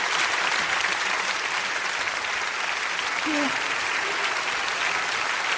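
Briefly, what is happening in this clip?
Theatre audience applauding steadily, with a few voices calling out over the clapping.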